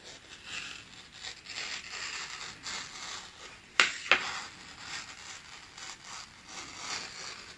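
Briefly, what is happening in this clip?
Hultafors Arvika axe's very sharp edge slicing slowly through a sheet of paper: the paper sharpness test. A faint, uneven rasping of cut paper.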